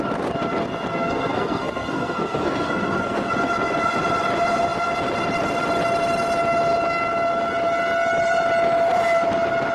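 Outdoor storm warning siren sounding one long steady tone, under gusty wind rushing over the microphone.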